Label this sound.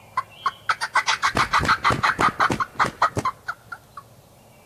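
turkey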